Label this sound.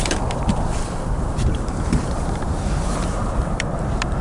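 paper packaging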